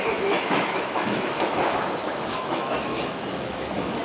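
DR1A diesel multiple unit running, heard from inside the carriage: the steady rumble of the moving train with occasional clicks of the wheels on the rails.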